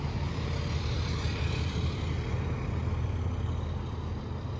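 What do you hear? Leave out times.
Diesel semi-truck engines running as heavy trucks pass on a highway, the engine note stepping up and down repeatedly.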